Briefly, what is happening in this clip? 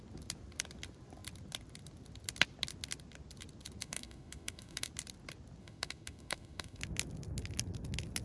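Wood campfire of dry deadfall branches crackling, with frequent irregular sharp pops and snaps.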